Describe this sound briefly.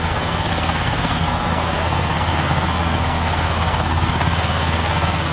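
NH90 military transport helicopter running on the ground with its twin turboshaft engines and rotors turning after start-up: a steady, even low hum under a continuous turbine rush, holding at one level with no change in pitch.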